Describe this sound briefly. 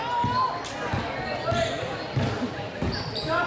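Basketball game sounds in a gym: a basketball bouncing on the hardwood court amid steady crowd chatter from the bleachers, all echoing in the hall.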